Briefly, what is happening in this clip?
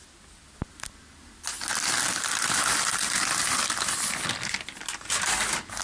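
Plastic mailing bag crinkling and tearing as it is opened and a football pulled out of it.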